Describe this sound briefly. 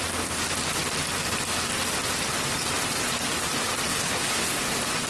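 Heavy rain falling steadily: a dense, even hiss of countless drops striking surfaces.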